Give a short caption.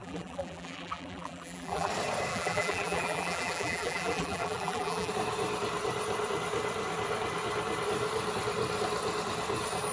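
Wire harness braiding machine running.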